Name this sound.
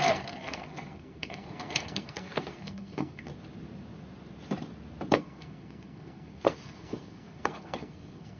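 sewing machine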